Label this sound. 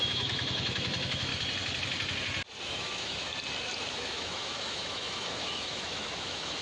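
river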